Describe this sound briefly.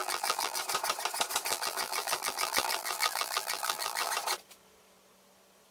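Hand saw cutting through a round wooden dowel: a few hesitant starting strokes.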